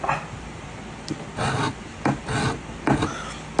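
A coin scratching the coating off a paper scratch-off lottery ticket in short rasping strokes, with a few sharp ticks of the coin against the card.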